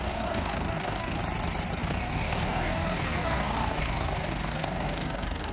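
Mahindra 475 DI tractor's four-cylinder diesel engine running steadily under load as it pulls a fully loaded double-tyre trolley of sand across soft ground.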